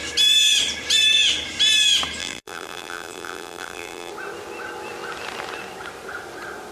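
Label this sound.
animal call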